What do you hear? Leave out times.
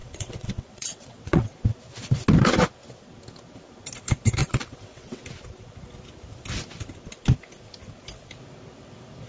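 Scattered small metal clicks and clinks of a hex screwdriver and tiny screws as the heat-sink screws are driven into a Tamiya .18 nitro engine's head, with the engine being handled and turned on the bench.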